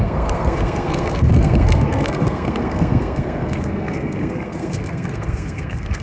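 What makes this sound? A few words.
wind noise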